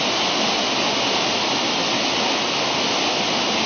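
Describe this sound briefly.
Waterfall pouring into a rock plunge pool: a steady, unbroken rush of falling water.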